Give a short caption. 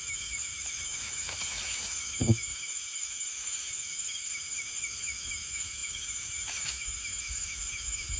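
Steady night chorus of crickets and other insects, a high-pitched pulsing trill.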